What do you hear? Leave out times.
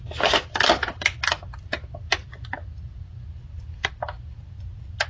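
Plastic gear-oil pouch crinkling and crackling as it is squeezed and rolled up by gloved hands to push oil into a differential's fill hole.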